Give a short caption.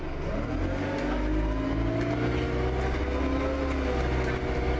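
Alexander Dennis Enviro200 single-deck bus heard from inside the saloon, pulling away and accelerating.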